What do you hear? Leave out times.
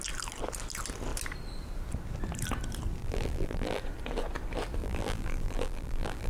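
Close-miked chewing of baked crinkle-cut fries, with many sharp, irregular crunches.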